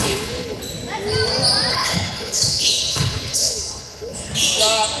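A basketball bouncing a few times on a hardwood gym floor, with sneakers squeaking and players' voices echoing in a large gym.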